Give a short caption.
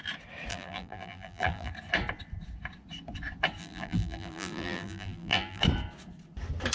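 Metal parts of a Honda Pioneer 700's oil filter housing being fitted back together by hand, with light scattered clicks and scrapes.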